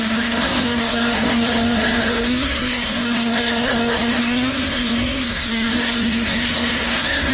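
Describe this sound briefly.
Internal needle (poker) concrete vibrator running, its needle held down in freshly placed concrete. A steady hum whose pitch dips slightly now and then. It is compacting the concrete, driving out entrapped air.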